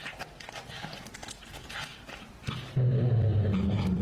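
House cat crunching and chewing on a rat it has caught, in quick irregular cracks. About three seconds in, a loud, steady low growl takes over to the end.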